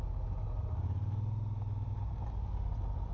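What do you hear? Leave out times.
Side-by-side off-road vehicle's engine running as it drives along a dirt trail.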